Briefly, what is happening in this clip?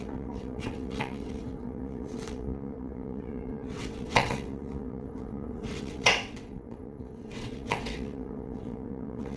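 Kitchen knife cutting a green apple on a wooden cutting board: about fifteen sharp, short knocks at irregular intervals, over a steady low hum.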